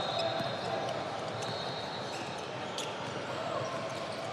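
Basketball being dribbled on a hardwood gym floor, a string of sharp bounces in a large, echoing gym, with background chatter from players and spectators.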